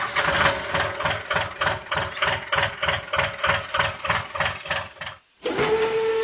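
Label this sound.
toy tractor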